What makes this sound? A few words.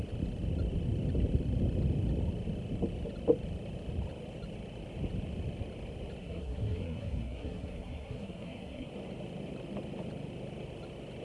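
engine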